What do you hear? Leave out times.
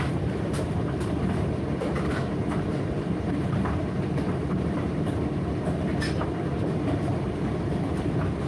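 Indesit IDC8T3 condenser tumble dryer running mid-cycle: a steady motor hum and drum rumble, with irregular light clicks and taps as the load tumbles.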